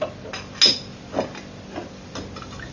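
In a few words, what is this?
bottle filler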